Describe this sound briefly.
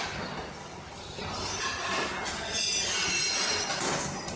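A knife and a plastic ruler knocking, clinking and scraping on a stainless-steel worktop as dough is cut into strips, in a few separate clatters, over a steady low hum.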